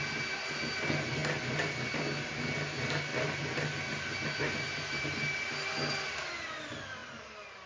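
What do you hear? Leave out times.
Philips electric hand mixer beating cream and mascarpone in a plastic bowl, its motor whining steadily.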